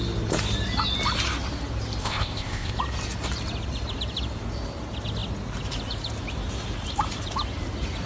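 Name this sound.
duckling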